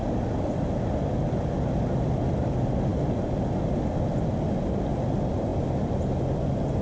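Steady low outdoor rumble with a faint hum, even throughout and with no distinct events.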